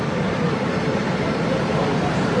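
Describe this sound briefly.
Steady rushing outdoor background noise with faint voices in it.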